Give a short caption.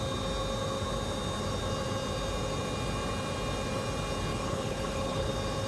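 Pieralisi olive-oil extraction machinery running steadily while oil is being produced: a loud, even mechanical hum with several constant high whining tones from the spinning centrifuge line.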